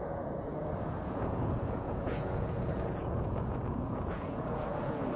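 1989 Kawasaki 650 SX stand-up jet ski's two-stroke twin engine running under way, with water spray hissing off the hull. Its pitch swings up and down near the end.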